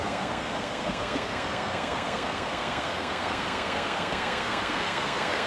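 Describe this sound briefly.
Mountain stream rushing and splashing down over rocks in small cascades, a loud steady rush of water.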